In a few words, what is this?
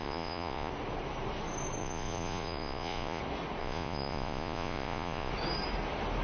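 background noise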